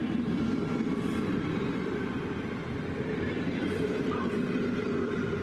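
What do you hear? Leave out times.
Passenger train hauled by an EP07 electric locomotive pulling out and rolling past, its coaches' wheels rumbling and clattering steadily over the rails.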